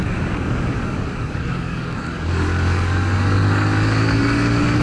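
Honda CG 150 Fan's single-cylinder four-stroke engine running while riding. About halfway through, the engine note grows louder and rises slowly in pitch as the bike accelerates.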